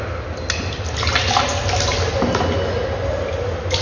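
Water pouring and dripping from a plastic bottle, with a few light knocks from the bottle being handled.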